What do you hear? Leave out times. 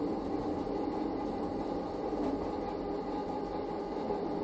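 Chemins de fer du Jura ABe 4/4 641 electric railcar running along the track, heard from inside its driving cab: a steady rumble of wheels and running gear with a few steady humming tones.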